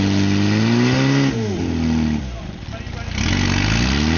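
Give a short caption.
Portable fire pump engine running at high revs, driving water through the attack hoses.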